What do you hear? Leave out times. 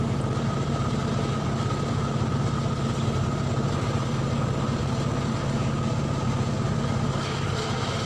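Engine-driven homemade circular saw bench running steadily, its blade cutting a mahogany log as the log is pushed through, with a steady motor hum under a high saw whine.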